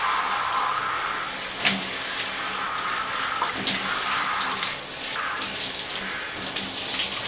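Shower water running steadily from a handheld shower head, with a few brief splashes.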